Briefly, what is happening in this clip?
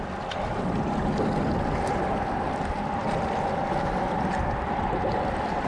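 Steady wind buffeting the microphone over small waves lapping against shoreline rocks.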